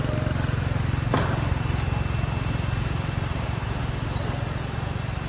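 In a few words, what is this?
vehicle engine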